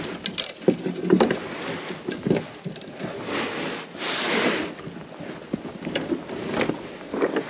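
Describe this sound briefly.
Close rustling and scraping of fishing gear being handled, with zipper-like rasps and crinkling plastic as a tackle bag is opened and rummaged through, broken by many small clicks and knocks.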